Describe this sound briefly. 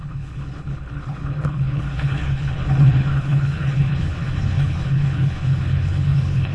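Land Rover Defender 90 engine idling steadily.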